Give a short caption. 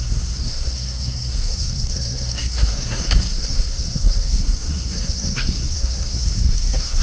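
Steady high-pitched chorus of summer insects droning without a break, over a low rumble.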